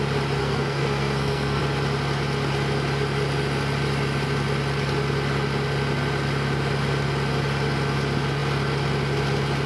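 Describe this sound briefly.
A small petrol engine runs steadily with an even hum throughout.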